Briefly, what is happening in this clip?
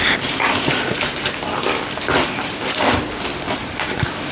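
Hand squeezing and kneading damp homemade kinetic sand (sand mixed with cornstarch, water and oil) in a plastic tub: irregular wet squishing and gritty crackling.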